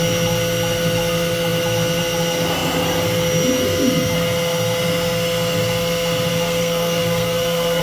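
Home-built four-axis CNC router running, with a steady whine from its spindle and dust extraction. Brief rising-and-falling motor tones come about two and a half to three and a half seconds in as the head tilts.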